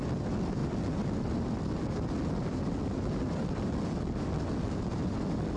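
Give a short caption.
Steady wind rush over the microphone with engine and tyre noise from a Yamaha NMAX scooter cruising at about 130 km/h.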